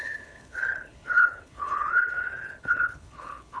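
Someone whistling a short run of about six clear notes, mostly stepping downward, with a longer note near the middle that slides up in pitch.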